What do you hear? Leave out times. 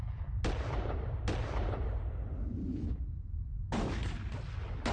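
A series of film-soundtrack handgun shots in uneven volleys, about seven or eight in all, each with an echoing tail. They sound over a steady low rumble.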